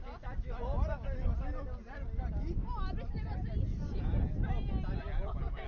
Lagoinha do Leste, Florianópolis, Santa Catarina, Brazil - Chating during the rain at Lagoinha do Leste beach
After a stormy night, a group of friends that were camping at Lagoinha do Leste (Little East Lagoon) - Brazil are chating about the rain that still falls and decide to enter the lagoon during the rain, you can hear the splash sound.